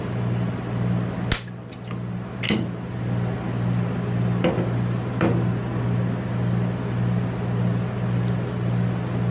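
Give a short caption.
Steady low hum from the ice-cream-roll machine's cold plate, with a few sharp clicks and knocks as an aluminium soda can is handled against the steel plate.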